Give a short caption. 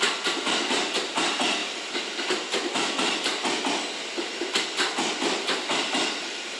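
JR Shikoku 5000 series and JR West 223 series electric multiple-unit train running past, its wheels clacking over rail joints and pointwork.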